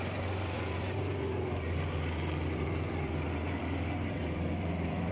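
Sonalika DI 750 tractor's diesel engine running hard under heavy load as it drags a double harrow, a loud steady drone whose note changes a little about one and a half seconds in. The thick black exhaust smoke marks it as working near full throttle.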